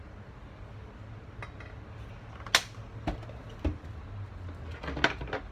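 Kitchen clatter: a few sharp clinks and knocks as bottles and utensils are put down and picked up on the counter beside a stainless steel mixing bowl. The loudest comes about three seconds in, with a cluster of smaller clinks about five seconds in.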